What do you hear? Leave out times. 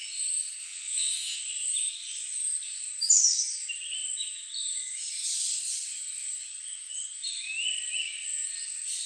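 Forest ambience.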